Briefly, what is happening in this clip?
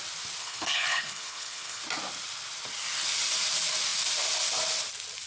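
Onions, tomato and freshly added ground spices sizzling in hot oil in a frying pan, with a few sharp knocks of a utensil against the pan.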